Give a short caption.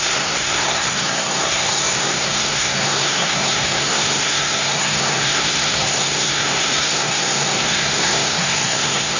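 Makita cordless half-inch impact wrench hammering steadily on high speed without a pause, driving a 5/8-inch galvanized lag screw deep into end-grain wood under heavy load.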